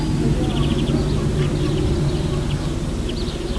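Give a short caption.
Outdoor background noise: a steady low drone with scattered faint, short high chirps and ticks.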